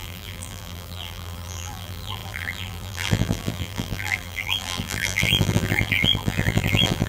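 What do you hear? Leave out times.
Birds chirping with many short, high calls.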